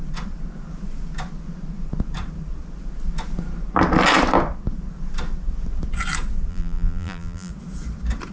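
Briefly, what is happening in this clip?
Handheld power tool run in four short bursts.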